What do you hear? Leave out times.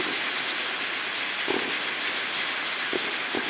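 A fireworks cake spraying a fountain of sparks.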